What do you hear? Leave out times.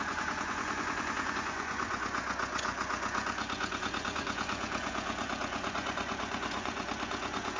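Pasquali 996E compact tractor's engine running steadily, with a rapid, even pulsing beat.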